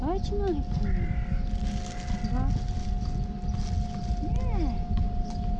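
A tabby-and-white cat meowing a few times, short meows that rise and fall in pitch, near the start, midway and near the end.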